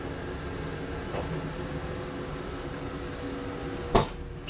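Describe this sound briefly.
Electric train running, heard from the front of the train: steady rumble with a motor whine that sinks slightly in pitch.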